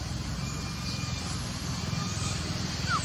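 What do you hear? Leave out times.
Outdoor ambience: a steady hiss over a low rumble, with a few short, high chirps now and then.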